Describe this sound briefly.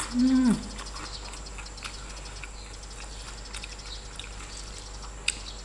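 Close-up eating sounds of a person chewing and eating rice by hand: scattered soft mouth clicks and smacks.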